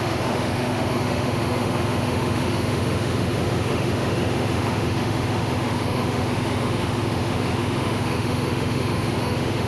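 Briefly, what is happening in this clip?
Small engine-driven rice milling machine running steadily under load, hulling and polishing paddy into rice in one pass, with bran blowing out of its chute.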